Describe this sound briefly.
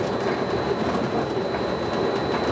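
Walt Disney World Mark VI monorail running steadily along its concrete beam, heard from inside the front cab: an even, continuous hum of the electric drive and rubber tyres, with a thin steady high tone.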